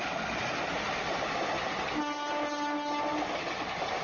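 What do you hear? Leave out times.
WAG7 electric locomotive's air horn sounding three blasts.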